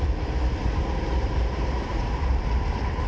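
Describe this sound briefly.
In-cabin driving noise of a Suzuki Grand Vitara: a steady low engine and road rumble.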